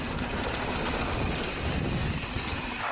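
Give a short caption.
Mountain bike descending a dirt singletrack at speed: steady wind rush on the microphone and tyre roar over dirt and leaves, with the bike clattering over bumps several times.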